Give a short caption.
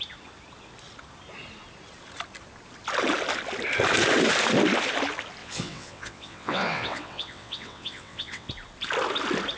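Hooked alligator gar thrashing at the water's surface near the bank.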